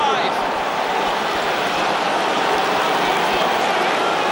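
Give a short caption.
Football stadium crowd: many fans shouting and singing at once over a steady roar, with a few sharp knocks.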